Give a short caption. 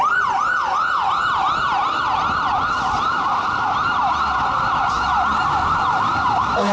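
Sirens of Spartan Gladiator fire trucks responding code 3. A wail falls away.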